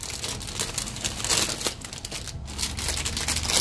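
Thin plastic parts bag crinkling and rustling as a plastic model-kit runner is handled and pulled out of it, with louder rustles about one and a half seconds in and again near the end.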